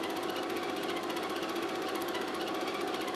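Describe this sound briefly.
Film projector running: a steady, even mechanical clatter from the film transport.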